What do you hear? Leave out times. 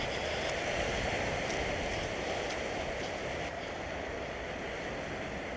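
Sea surf washing over a rocky shoreline in a steady rush, with wind buffeting the microphone.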